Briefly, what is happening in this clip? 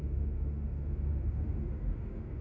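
Car cabin sound: engine and road rumble from inside a car in town traffic.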